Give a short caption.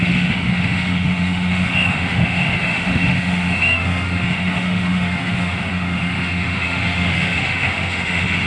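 Kubota rice combine harvester running steadily as it cuts rice.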